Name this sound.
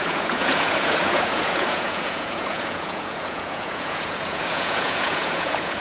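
water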